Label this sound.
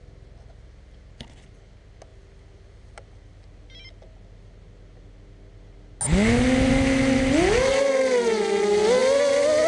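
quadcopter motors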